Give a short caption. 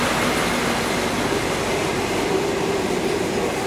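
High Speed Train test train, a pair of Class 43 diesel power cars with yellow measurement coaches, passing slowly through the station.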